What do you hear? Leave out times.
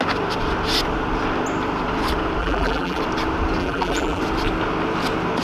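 Handling of a paintball marker and its HK Army Sonic loader: scattered hard plastic clicks and knocks.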